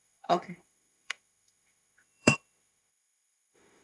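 A brief spoken sound about half a second in, then two sharp clicks a little over a second apart, the second one louder with a short ring.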